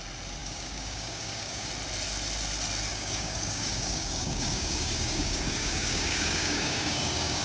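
A single-deck bus approaching and driving past on a wet road: its engine runs and its tyres hiss on the wet surface, growing louder to a peak about five to six seconds in, then easing slightly.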